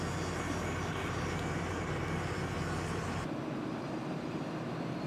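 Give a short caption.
Diesel engines of Cat hydraulic excavators running steadily with a low hum.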